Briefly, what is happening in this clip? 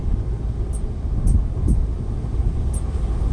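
Steady low rumbling background noise.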